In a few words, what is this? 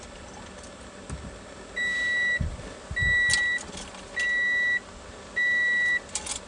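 car warning chime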